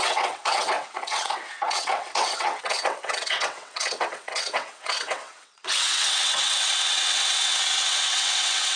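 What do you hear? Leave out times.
Power drill working into a timber beam in long runs with short pauses.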